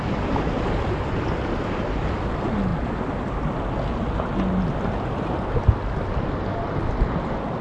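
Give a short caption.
Steady rushing of river rapids.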